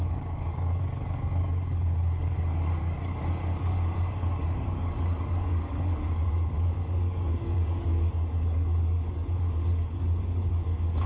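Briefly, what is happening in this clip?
Steady low rumble of a motor vehicle's engine.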